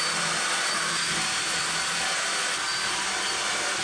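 Vacuum-type blower motor running steadily, a continuous rushing hum with a faint wavering high whine.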